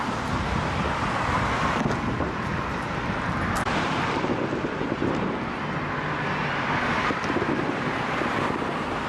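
Road traffic: cars driving past close by, a continuous tyre and engine noise that swells and eases as they go by.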